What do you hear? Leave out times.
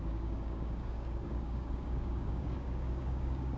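Scania N230UD double-decker bus heard from inside the lower deck on the move: a steady low engine drone.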